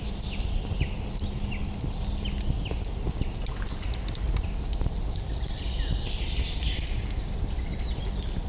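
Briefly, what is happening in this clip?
Campfire crackling, with scattered sharp pops and snaps at an uneven pace over a low steady rumble.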